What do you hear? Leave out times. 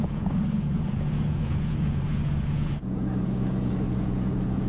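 Motorised outrigger bangka's engine running steadily under way, with wind on the microphone and rushing water.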